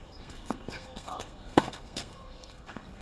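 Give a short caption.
Tennis played on a clay court: sharp strikes of racket on ball and ball bounces, scattered irregularly.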